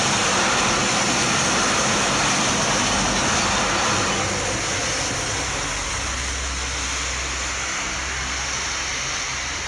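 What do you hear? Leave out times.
Road traffic: motor vehicles, lorries among them, passing on a wet road, with a steady low engine rumble under tyre noise.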